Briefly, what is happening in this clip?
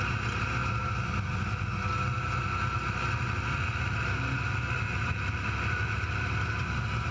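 Desert race car driving at speed, heard from inside its cab: the engine and drivetrain run steadily with a thin high whine on top.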